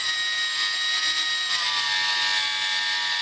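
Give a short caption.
Brushless A05 micro motor of a Micro Champ RC plane, driving a three-blade prop at high throttle.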